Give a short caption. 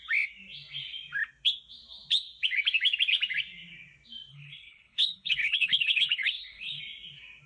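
Red-whiskered bulbul singing.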